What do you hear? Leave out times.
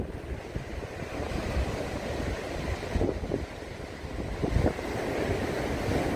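Sea surf breaking and washing up a rocky, pebbly shore in slow swells, with wind buffeting the microphone in irregular low gusts.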